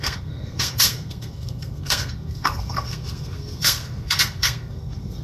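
Scattered sharp clicks and taps of a thin plastic food container being handled in gloved hands while halved grape tomatoes are picked out onto chopped vegetables, over a steady low hum.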